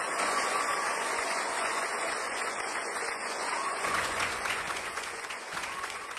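Crowd applauding, a dense patter of many hands clapping that slowly fades out toward the end.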